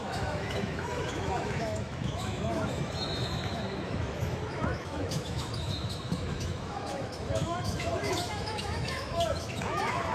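Indoor basketball game: the ball bouncing and hitting the floor and rim in a run of short knocks, thickest in the second half, under players and onlookers calling out and talking.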